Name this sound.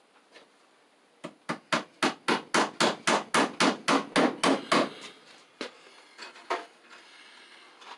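hammer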